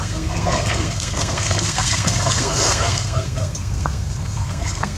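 Water lapping and splashing as a monkey swims through a pool with a baby clinging to its back, over a steady low rumble.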